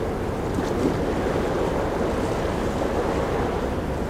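Steady rushing noise of a container ship passing close by, water washing along its hull, mixed with wind on the microphone.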